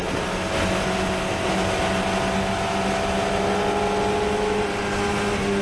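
In-car sound of a 1969 Macon MR7 Formula Ford's 1600 cc Ford Kent four-cylinder engine, running hard at high revs at close to 100 mph. The engine pulls steadily and its pitch rises slowly, with a brief dip just after the start. Open-cockpit wind and road rush sits underneath.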